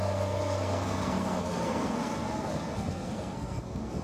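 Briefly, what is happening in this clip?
Diesel engine of a Stryker eight-wheeled armored vehicle running as it drives past.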